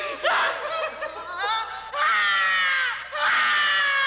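Young men laughing hard, then long, high-pitched screams that slide slowly down in pitch, one about two seconds in and another near the end.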